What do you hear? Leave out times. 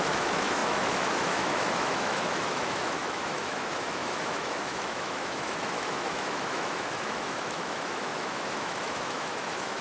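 Heavy rain pouring down in a steady hiss, heard from under a camping tarp.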